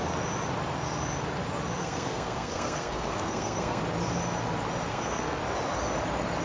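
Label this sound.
insect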